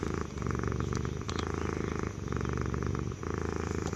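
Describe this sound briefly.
Black cat purring steadily at close range, the purr swelling and easing with each breath in and out.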